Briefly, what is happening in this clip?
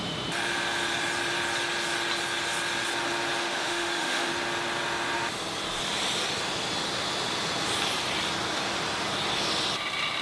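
Artificial-turf yarn production machinery running steadily: belt-driven pulleys, steam-heated drawing rollers and a winder spooling green monofilament yarn, each with its own steady hum and high whine that changes abruptly from one machine to the next.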